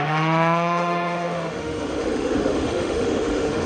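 A low, drawn-out animal call with a slightly falling pitch, about two seconds long, over a steady rushing noise, from a film soundtrack.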